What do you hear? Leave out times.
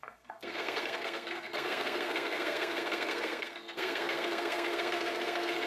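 Domestic electric sewing machine stitching fabric along a pinned zipper.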